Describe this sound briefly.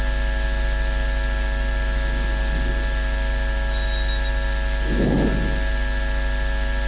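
Steady electrical mains hum with several constant tones, heard during a pause in the speech, with a few faint short soft sounds.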